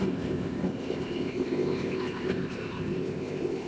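Passenger coaches of a steam train rolling slowly past close by, their steel wheels running on the rails, with a steady low tone under the rolling noise.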